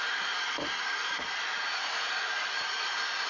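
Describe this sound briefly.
Handheld vacuum cleaner running steadily as its crevice nozzle sucks sawdust out of a freshly routed slot in a pine block, with a couple of light taps of the nozzle on the wood.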